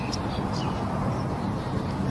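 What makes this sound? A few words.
bird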